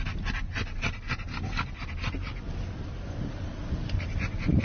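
Pit bull-type dog panting in quick, even breaths, which fade in the middle and pick up again near the end, over a low steady rumble.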